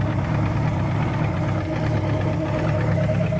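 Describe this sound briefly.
Johnson V4 two-stroke outboard motor running steadily.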